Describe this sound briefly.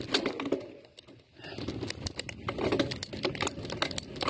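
GT Aggressor Pro mountain bike riding fast down a dirt trail: wind buffeting the microphone and tyres on dirt, with rapid clicks and rattles from the bike over rough ground.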